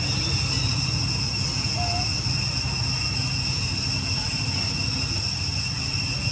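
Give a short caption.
Steady chorus of insects shrilling: a constant high buzz at a couple of even pitches.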